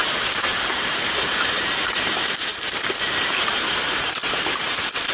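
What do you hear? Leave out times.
Close-up eating sounds of roasted frog.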